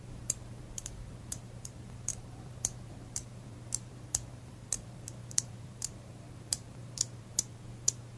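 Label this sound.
magnet balls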